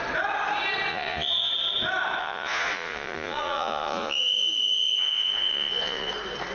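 Voices calling out in a sports hall during a wrestling bout, with thuds of the wrestlers on the mat. Two high steady whistle-like tones sound over it, a short one about a second in and a longer one of about two seconds from the middle.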